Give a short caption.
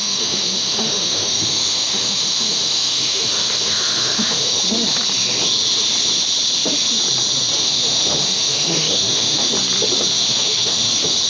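Steady high-pitched drone of rainforest insects, an unbroken chorus that holds level throughout.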